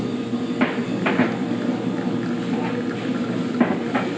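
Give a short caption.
Espresso machine running with a steady hum as a shot pours, with several sharp clinks and knocks of cups and dishes.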